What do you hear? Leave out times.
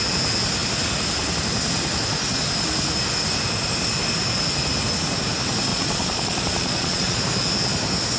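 Aircraft engine running steadily, with a constant high-pitched whine over a broad rush of engine noise.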